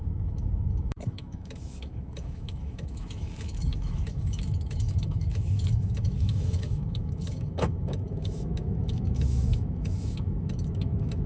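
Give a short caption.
Car driving, heard from inside the cabin: a steady low road rumble.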